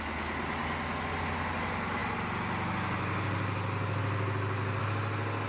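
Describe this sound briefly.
A 1986 Ford F-700 flatbed truck's engine running as the truck drives.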